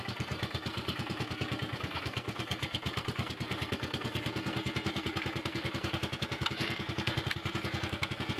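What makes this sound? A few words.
boat engine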